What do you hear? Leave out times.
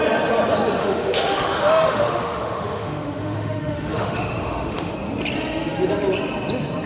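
Sharp knocks of badminton rackets hitting shuttlecocks, irregular throughout, with voices and the echo of a large sports hall.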